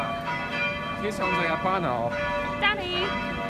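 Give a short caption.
Car interior road and engine noise, a heavy steady low rumble while driving at speed.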